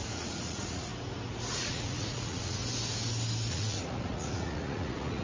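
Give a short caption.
Woodmaster five-axis CNC machining centre milling a curved wooden chair backrest: steady spindle and cutting noise over a low hum, with a few brief high squeaks that drop in pitch.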